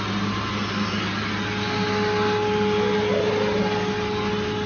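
Small E88 toy quadcopter drone in flight, its motors and propellers giving a steady buzzing whine. A steadier, higher whine joins about two seconds in.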